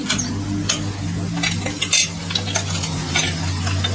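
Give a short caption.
Light, irregular clicks and knocks of a plastic skid plate being handled and pressed into place under a dirt bike's engine, over a steady low hum.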